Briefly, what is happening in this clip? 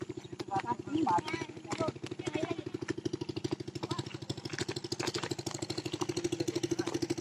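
A motor engine running steadily with a fast, even pulse.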